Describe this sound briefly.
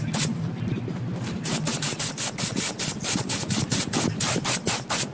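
Compressed-air paint spray gun (gravity-feed type) hissing as paint is sprayed. It runs in long spells with a couple of short breaks where the trigger is released.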